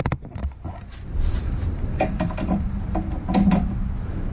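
Ratchet wrench clicking rapidly for a moment, then scattered metallic clinks and knocks of a torque wrench and socket being handled and fitted onto a suspension bolt.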